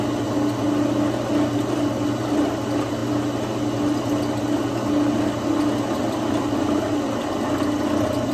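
Benchtop drill press running steadily, its bit cutting through a cookware handle to drill out a stuck rivet, a hollow-shank aluminium rivet plated to look like brass. A steady hum with a pulsing whine over it.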